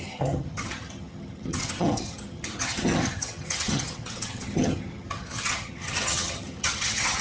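Soft, irregular scrapes and dabs of a spatula working sticky whipped nougat mass, scraped from a steel bowl and then spread in a paper-lined baking pan, about once or twice a second.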